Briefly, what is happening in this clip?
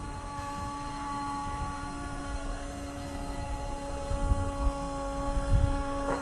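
Electric motor and propeller of an FPV flying wing, heard over the video link's audio as a steady whine of several tones that drift slightly in pitch, over low wind rumble.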